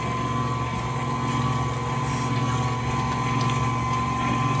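KitchenAid Classic Plus stand mixer running steadily, its wire whip beating ricotta batter in a steel bowl: an even motor hum with a faint steady whine.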